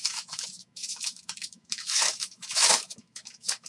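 Foil trading-card pack torn open by hand: a run of crinkling rips of the wrapper, the loudest two about halfway and three-quarters through.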